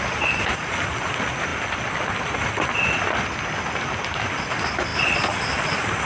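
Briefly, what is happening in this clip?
Night forest ambience in light drizzle.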